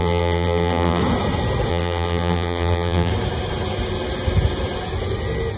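Cordless drill with a step bit running steadily, cutting a hole through a bus body panel; it stops shortly before the end.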